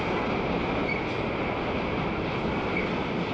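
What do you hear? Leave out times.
Freight train of bogie tank wagons rolling past: a steady rumble and rattle of wheels over the rails, with a thin high wheel squeal running under it.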